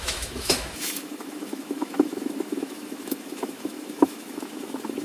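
Whiteboard marker writing on a whiteboard: a quick, uneven run of small squeaks and taps from the felt tip, starting about half a second in.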